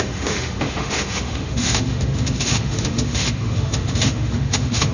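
A steady low machine hum, with sharp crackles and crunches several times over it as a knife slices through the crisp panko crust of a fried pork cutlet.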